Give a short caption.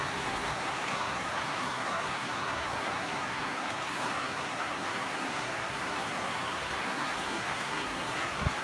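Heavy rain pouring steadily onto a concrete road, grass and roofs, a continuous even hiss.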